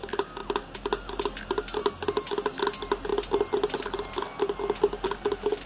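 Fingers tapping rapidly on a small plastic bottle, about five hollow taps a second.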